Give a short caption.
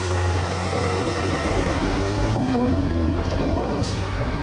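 Road traffic.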